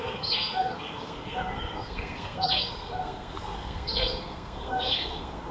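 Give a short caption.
Birds calling.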